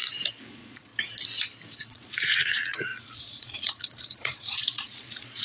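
A person chewing a piece of cheese close to the microphone, with scattered small mouth clicks.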